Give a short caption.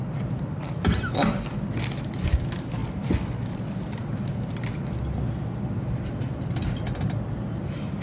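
Plastic model kit parts being handled: clear plastic packaging crinkling and rustling, and hard plastic sprues and parts clicking and rattling.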